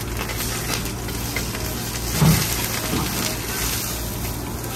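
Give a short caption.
Food sizzling on a steel teppanyaki griddle, the hiss swelling and fading, with a metal spatula and fork scraping and clinking against the steel. There are a few sharp clacks.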